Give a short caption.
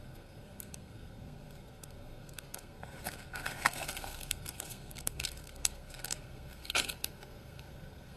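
Intermittent rustling and crinkling of shredded paper filler and plastic candy wrappers as hands rummage through a box of chocolates, with scattered light clicks and taps.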